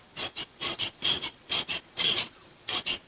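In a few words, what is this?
scissors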